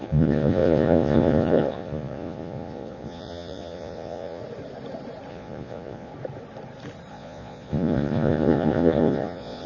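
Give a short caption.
Scuba diver breathing through a regulator underwater.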